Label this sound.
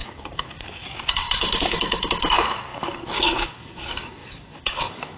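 impact wrench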